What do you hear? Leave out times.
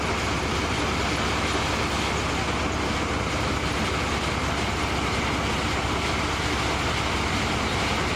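Motorised paddy thresher running at full speed as bundles of harvested rice are fed into its drum: a loud, steady machine din with a low hum.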